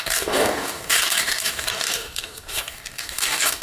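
Waxed-paper wrapper of a 1989 Donruss baseball card pack crinkling and tearing as it is peeled open by hand, with the stiff cardboard cards rustling. It comes as a run of uneven crackles, loudest about a second in and again after three seconds.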